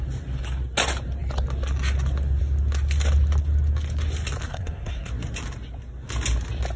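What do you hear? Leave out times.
Shopping cart being pushed over a tile floor.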